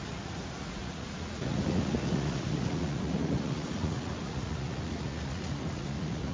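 Steady rain, with a low rumble of thunder that starts suddenly about one and a half seconds in and rolls on, slowly easing.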